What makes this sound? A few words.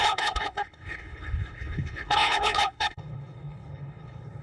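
swan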